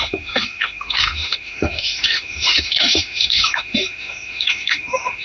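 Two people chewing and smacking their lips as they eat rice and mushroom curry by hand, a run of many short, irregular wet smacks and clicks.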